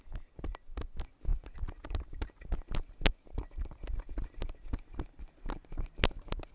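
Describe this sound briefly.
Clip-on lapel microphone and its dangling cable jostled by a body shaking and bobbing up and down.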